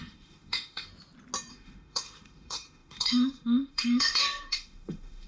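Metal spoons and forks clinking and scraping on ceramic plates during a meal: about a dozen light, irregular strikes, each with a short ring.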